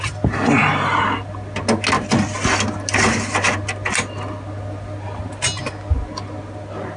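Light metal clicks and knocks with two brief sliding scrapes, from handling the open drive bay of an HP ProLiant ML350p Gen8 server chassis.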